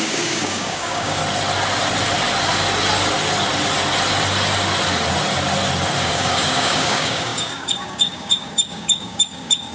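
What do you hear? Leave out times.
Metal lathe turning a large crankshaft. First a dense, steady machining noise.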